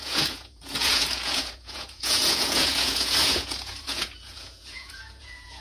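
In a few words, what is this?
plastic bag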